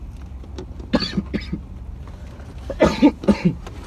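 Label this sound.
cough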